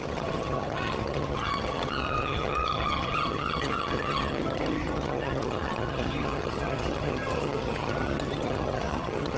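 Busy pedestrian street ambience in the rain: passers-by talking over a steady hiss of wet-street noise. A higher-pitched voice stands out for a few seconds about one and a half seconds in.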